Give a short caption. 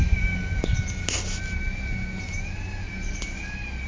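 Garbage truck idling, a steady low engine hum under a sustained high two-note whine that wavers slightly now and then.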